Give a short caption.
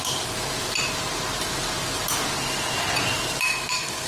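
Chopped onions frying in ghee in an aluminium pot with a low steady sizzle, over which a dozen or so sharp ringing clinks sound as ground almond, garlic and onion paste is scraped and tapped out of a glass bowl into the pot.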